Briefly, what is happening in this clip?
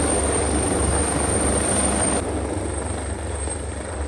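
Helicopter flying low overhead, its rotor beating steadily.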